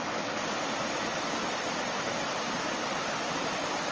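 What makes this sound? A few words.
waterfall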